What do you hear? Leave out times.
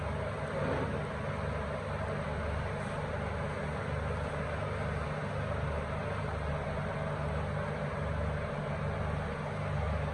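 Steady low roar of commercial kebab-grill equipment in a kitchen, with a few faint ticks.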